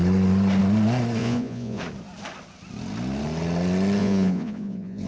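Daihatsu sedan's engine revving hard as the car spins in circles on loose gravel. The revs are held high, drop away about two seconds in, climb again, and fall near the end. Tyres scrabble and gravel sprays underneath.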